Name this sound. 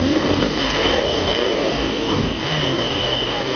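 blender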